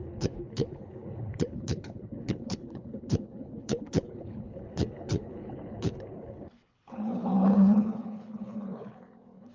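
Underwater sound with a run of sharp clicks, about two or three a second, over a low steady rumble. After a sudden cut, an animal gives a loud roar-like call lasting about two seconds, which then fades.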